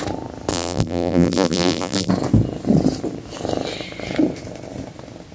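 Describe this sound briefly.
Tabby kitten purring faintly.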